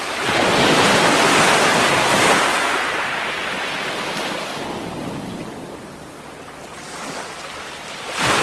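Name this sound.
sea waves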